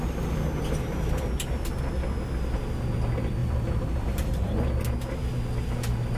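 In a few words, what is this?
car engine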